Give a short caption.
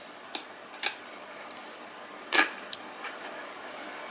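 Coins clinking.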